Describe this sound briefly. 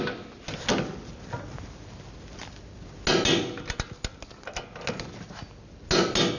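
Impact wrench hammering in about five short bursts as it snugs the 21 mm lower shock mounting bolt. After a pause, sharp metallic clicks come as the bolt is torqued to 111 ft-lb with a torque wrench.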